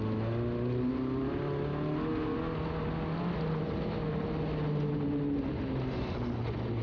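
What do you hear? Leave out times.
Onboard sound of an AutoCrash racing car's engine under hard driving, the revs rising and falling again and again.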